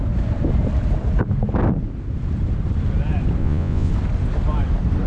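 Heavy wind buffeting on the camera microphone and water rushing past the hulls of a Nacra 20 racing catamaran sailing fast, broken briefly about a second in.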